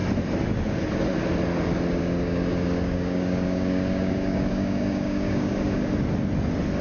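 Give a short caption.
Sport motorcycle engine heard from the bike while riding at a steady town speed.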